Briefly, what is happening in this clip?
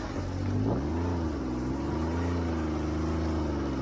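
Snowmobile engine running.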